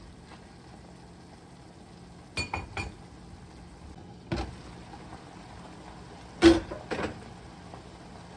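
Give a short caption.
Soy-sauce braising liquid of chicken adobo simmering and sizzling in a pot as it reduces, with a steady low bubbling hiss. Scattered clicks and knocks of a wooden spatula against the pan come over it, the loudest late on.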